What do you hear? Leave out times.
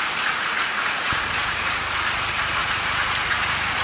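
Battery-powered toy train running on plastic track: a steady whirring rattle with many light clicks.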